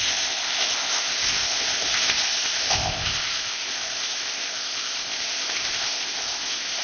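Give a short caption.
Masala-marinated, egg-coated chicken pieces sizzling in hot coconut oil in a metal kadai.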